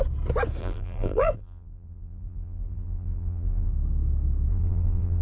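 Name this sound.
dog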